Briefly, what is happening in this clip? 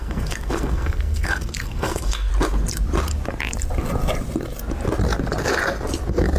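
Soft pink ice coated in milk powder being bitten and chewed close up: a dense, continuous run of small crunches and crackles.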